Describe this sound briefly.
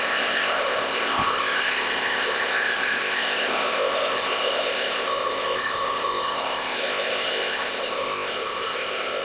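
Handheld hair dryer running steadily, blowing on long hair to straighten it, with a thin whine that drops out and comes back.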